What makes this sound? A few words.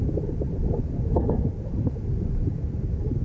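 water splash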